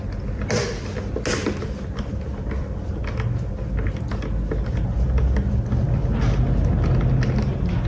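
Small metal clicks and taps of a hand tool working the screen bolts on a BMW R nineT Racer's fairing. There are three sharp clicks in the first second and a half, then fainter ticking over a low rumble.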